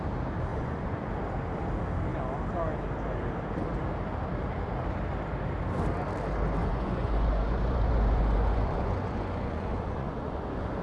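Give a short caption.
City street traffic: a steady wash of passing vehicles.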